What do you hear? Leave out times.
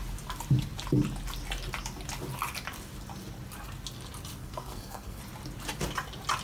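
A puppy chewing frozen raw chicken bones: irregular short clicks and crunches.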